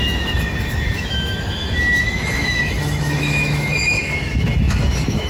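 Empty double-stack intermodal well cars of a freight train rolling past: a steady rumble of wheels on rail with wheels squealing in thin, high, shifting tones. A sharp bang comes about five seconds in.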